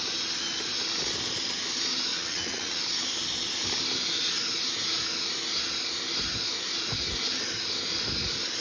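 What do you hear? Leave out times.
A motor in dryer vent cleaning equipment running steadily with a high whine.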